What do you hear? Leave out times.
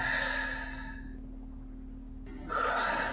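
A person breathing heavily.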